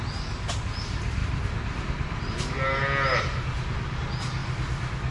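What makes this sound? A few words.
farm animal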